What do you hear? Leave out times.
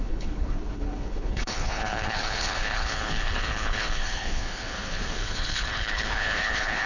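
Electric hair trimmer buzzing steadily as it trims the hair around the ear.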